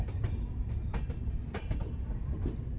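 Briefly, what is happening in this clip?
Passenger train running: a steady low rumble with irregular sharp clacks as its wheels pass over rail joints.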